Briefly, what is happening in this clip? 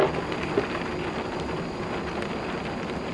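Scrambled eggs cooking in a metal pan on a camp stove, a steady hiss.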